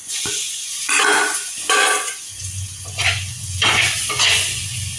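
Spoon stirring boiled lemon halves into hot, frying pickle masala in a clay pot: repeated scraping strokes every half second to a second over a low sizzle.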